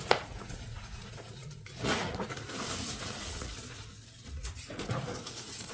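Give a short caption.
Hands crushing and sifting crumbly dyed gym chalk reforms in a plastic bin: irregular crunching and grainy rustling, with a few sharper crunches.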